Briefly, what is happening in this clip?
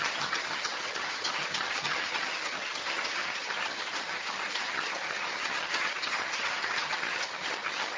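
Audience applauding.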